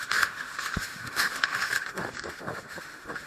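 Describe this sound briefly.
Wire-mesh crab trap knocking and rattling as it is hauled up onto a pier, picked up by a camera strapped to the trap: a steady rushing noise with many sharp knocks and clicks.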